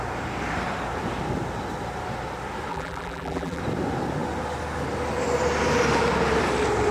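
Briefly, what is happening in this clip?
Multiple diesel-electric locomotives hauling a loaded coal train up a grade, their engines running steadily under load.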